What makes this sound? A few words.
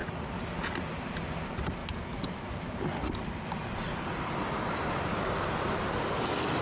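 water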